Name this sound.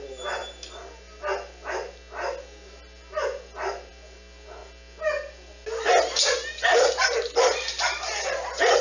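dog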